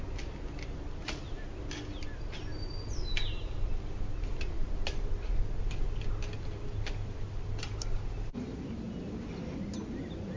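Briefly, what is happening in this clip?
Irregular sharp clicks and scrapes of hands and a tool working fence wire and clips at a woven wire fence.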